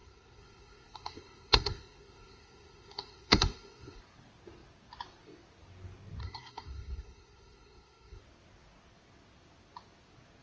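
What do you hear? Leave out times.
Irregular clicking of a computer mouse and keyboard, with a few much louder, sharper clicks among the quieter ones.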